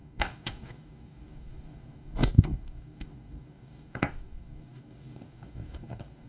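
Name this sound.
masking tape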